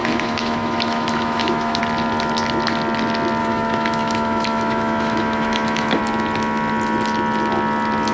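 Vacuum sealer's pump motor running with a steady hum, drawing the air out of a plastic food bag, with faint scattered ticks over it.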